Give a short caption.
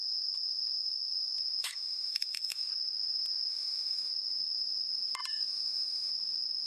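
Chorus of crickets trilling without a break: one steady, high-pitched drone.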